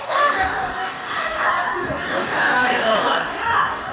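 Young children's voices shouting and calling out to each other during a youth football match, several overlapping, high-pitched and continuous.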